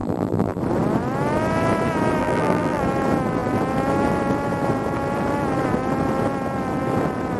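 Parrot Disco's electric motor and pusher propeller whining in flight, the pitch rising about half a second in, then holding and dipping briefly near the end, over wind rushing on the onboard microphone.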